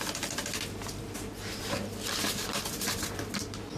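Small paper sachets crinkling and being tapped as vanilla and baking powder are shaken out into a glass bowl: a run of light, quick ticks and rustles, with a single sharper knock near the end.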